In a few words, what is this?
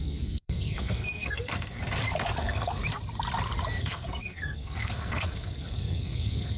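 pouring water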